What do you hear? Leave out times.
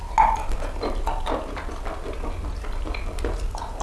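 Close-miked chewing of wet chalk: irregular crunches, crackles and wet mouth clicks, over a low steady hum.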